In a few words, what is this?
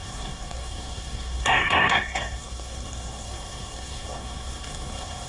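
spatula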